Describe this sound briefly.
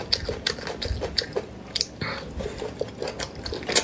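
Close-miked chewing and crunching of chili-sauced green beans, a steady run of small crisp crackles and wet mouth sounds.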